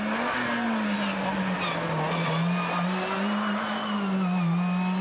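Race car engine running hard as the white Peugeot hatchback drives past and pulls away down the slalom course, its note dipping and rising in pitch.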